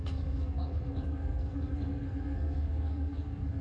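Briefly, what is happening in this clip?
Class 186 Bombardier TRAXX electric locomotive heard from its cab while running: a steady low rumble of wheels on rail with a constant hum over it and a few faint clicks.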